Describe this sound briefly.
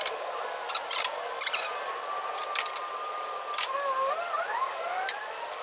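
Sharp metallic clicks and clinks of a galvanized steel cabinet suspension rail being handled and fitted against the wall.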